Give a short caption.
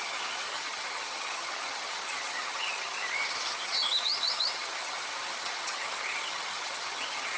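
Steady rain falling, an even hiss.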